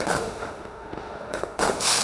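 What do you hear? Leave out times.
Phantom Category 3 firework cake firing.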